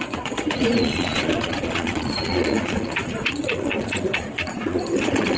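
A flock of domestic pigeons cooing in a steady low murmur, with a quick run of about eight sharp clicks a little past the middle.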